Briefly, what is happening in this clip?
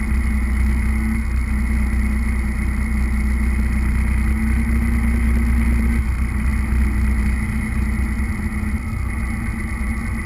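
Radio-controlled model truck's motor and drivetrain running, a steady whine over a heavy low rumble, heard from a camera mounted on the truck itself.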